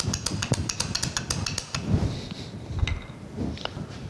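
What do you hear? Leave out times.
Runs of quick, light metallic clicks and clinks as the screws holding a dividing head's index plate are backed out with a screwdriver and handled.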